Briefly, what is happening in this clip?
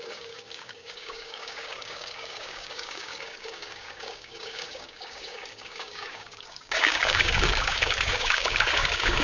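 Water running from a hose and splashing over a large hanging fish as it is rinsed and rubbed by hand, falling into a metal bowl and onto the ground.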